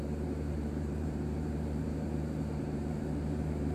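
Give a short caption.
Wood-Mizer band sawmill running at a steady drone while its band blade saws a slab off a log.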